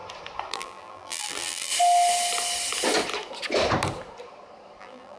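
Compressed air hissing for about two seconds as the train's doors open, with a short single beep partway through, then a heavy thud about three and a half seconds in as a door comes to its stop.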